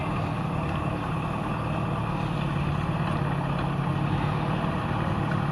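An old sugarcane truck's engine running steadily under load as the truck creeps up a dirt incline, growing gradually louder as it approaches.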